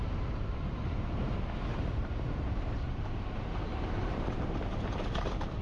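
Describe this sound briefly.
Wind buffeting the microphone while riding, over a steady low rumble of traffic.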